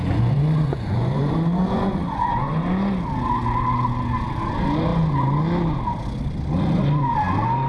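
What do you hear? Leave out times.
Drift car engine revving up and dropping back again and again as the throttle is worked, with tyres squealing in wavering stretches several times.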